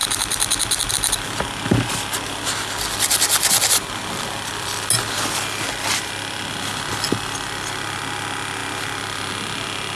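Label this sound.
scraping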